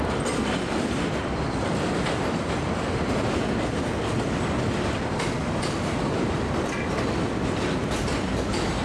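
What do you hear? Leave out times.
Elevated New York City Subway trains running over track and switches: a steady rumble with wheels clicking over rail joints.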